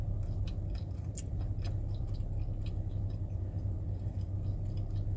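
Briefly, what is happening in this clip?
Crunchy cashews being chewed, with small scattered crackles and clicks over a steady low hum.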